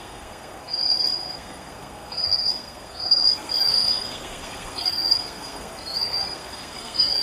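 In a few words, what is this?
sandpiper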